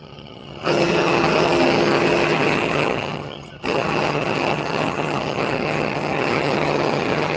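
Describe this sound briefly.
Hose-fed propane torch burning with a loud, steady rush of flame as it heats old tar and caulking on a metal roof seam.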